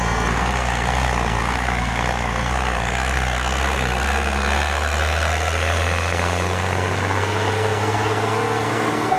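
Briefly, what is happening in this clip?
Heavy diesel farm machinery running steadily under load.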